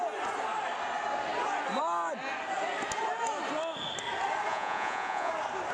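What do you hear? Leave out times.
Rubber-soled wrestling shoes squeaking over and over on a vinyl wrestling mat as two wrestlers scramble.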